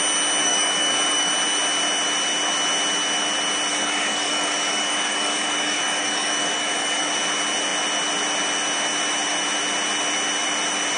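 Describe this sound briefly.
Electric AC air pump running steadily, a motor whirr with a steady high whine over the rush of air, as it inflates a balance ball.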